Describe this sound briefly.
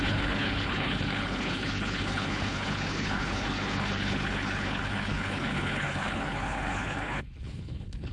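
Tractor engine running steadily close by, over a rushing haze of wind on the microphone.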